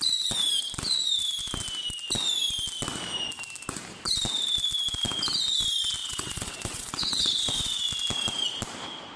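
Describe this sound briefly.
Fireworks going off.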